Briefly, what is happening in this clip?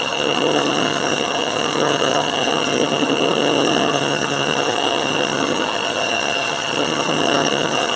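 Electric hand mixer running steadily, its beaters whipping thick pound cake batter in a stainless steel bowl, with a constant high motor whine.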